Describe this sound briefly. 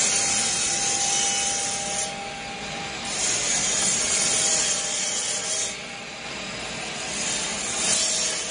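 Miter saw cutting through a wide hardwood board.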